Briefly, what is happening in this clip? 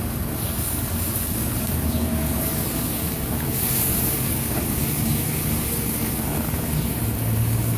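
Steady low engine-like hum with a faint hiss, and a few faint, short high chirps.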